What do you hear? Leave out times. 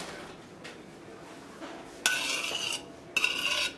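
A metal spoon stirring melting butter in a stainless steel saucepan.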